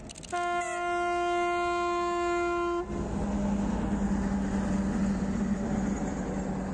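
TEP70BS diesel passenger locomotive sounding one steady horn blast of about two and a half seconds that cuts off sharply, followed by the engine running and the rumble of the train rolling past, slowly fading.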